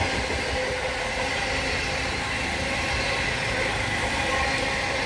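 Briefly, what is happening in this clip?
Indian Pacific passenger train's stainless-steel carriages rolling past, a steady rumble of wheels on rail with faint steady wheel tones.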